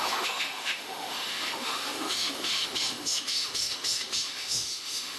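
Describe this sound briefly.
Pet grooming blow dryer blowing air through its hose onto a wet puppy's fur: a steady rushing hiss that swells and dips as the nozzle moves.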